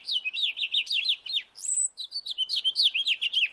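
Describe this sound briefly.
Male house finch singing.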